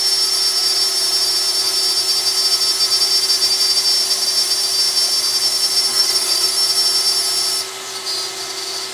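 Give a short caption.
DeWalt compact router on a LowRider CNC machine spinning and cutting with a steady high whine.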